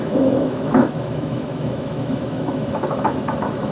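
A single sharp clunk about a second in, over the steady hiss of an old cassette recording, with a few faint ticks near the end.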